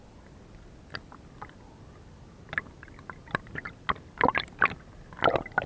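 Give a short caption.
Water splashing and sloshing around a waterproof camera as it dips in and out of the sea surface.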